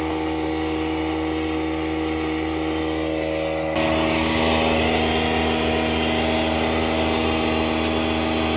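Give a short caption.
A few sharp clicks as the hose chuck is fitted to the tyre valve.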